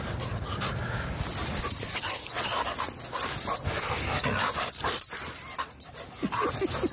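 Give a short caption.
McNab dog making play noises.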